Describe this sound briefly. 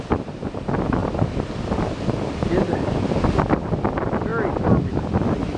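Strong wind buffeting the microphone over the steady rush of a flood-swollen river and water pouring over a low dam's spillway, the wind coming in uneven gusts.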